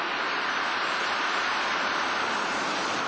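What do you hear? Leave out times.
Moskvitch Aleko car passing close by at speed.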